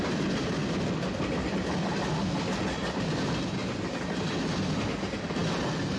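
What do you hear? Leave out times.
Freight cars of a mixed freight train rolling past: a steady, loud rumble of steel wheels on rail with clickety-clack over the track.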